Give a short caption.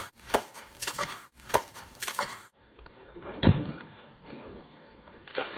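A run of sharp knocks and clicks.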